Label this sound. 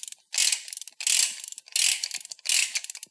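ratchet wrench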